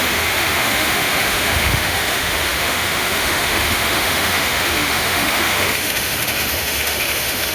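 Shallow stream running over stones, a steady rush of water. About five and a half seconds in it changes abruptly to a thinner, hissier rush of water from a steaming hot-spring outflow. A brief low thump comes about one and a half seconds in.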